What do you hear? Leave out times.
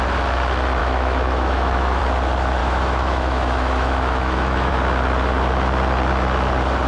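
A light aircraft's engine running steadily in flight, heard from on board: a constant low hum with even overtones that holds the same pitch throughout.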